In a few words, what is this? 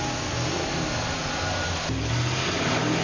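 car engine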